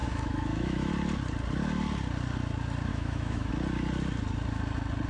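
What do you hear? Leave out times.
Four-stroke single-cylinder dirt bike engine running under load, its pitch rising and falling over and over as the throttle is opened and closed.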